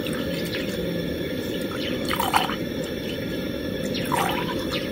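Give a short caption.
Drops of hydrazine solution falling into the gold-bearing acid solution.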